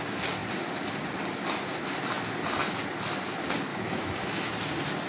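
Thin plastic garment packaging (a clothing polybag) crinkling and rustling in irregular crackles as it is picked up, handled and opened.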